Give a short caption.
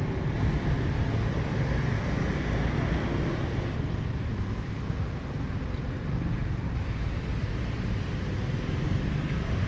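City street traffic: a steady low rumble of passing vehicles.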